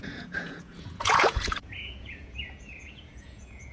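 A short burst of noise about a second in, the loudest sound, then a bird chirping repeatedly in short high notes.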